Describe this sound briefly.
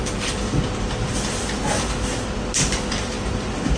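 Small clicks and taps of metal multimeter probe tips touching the pins of a wiring connector.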